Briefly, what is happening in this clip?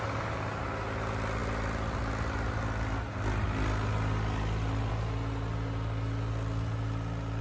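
International McCormick 523 tractor's diesel engine, just started and idling steadily.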